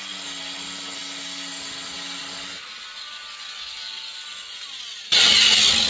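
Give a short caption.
Dremel rotary tool with a right-angle attachment and cutting disc, set to 15,000 rpm, cutting an electrical isolation gap through N-gauge track and its copper-clad circuit-board strip.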